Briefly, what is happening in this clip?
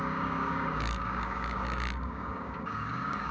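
Small-block Chevy V8 in a Kei truck running under way, its revs rising and falling as the truck drives, with wind and road noise.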